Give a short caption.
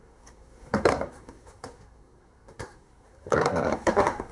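Irregular rustling and knocking noises from a handheld camera being moved and handled in a small wooden room.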